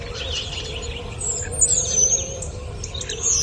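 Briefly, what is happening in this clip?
A chorus of many birds singing and chirping at once, short sharp chirps and whistled phrases rising and falling over a steady low background hiss.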